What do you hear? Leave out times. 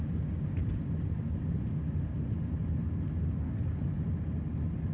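Airbus A320's twin turbofan engines at takeoff thrust, heard from inside the cabin: loud, steady engine noise with a deep rumble through the takeoff roll and on into the climb after liftoff.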